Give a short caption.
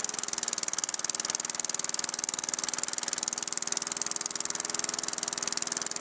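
Tecumseh lawn mower engine pull-started.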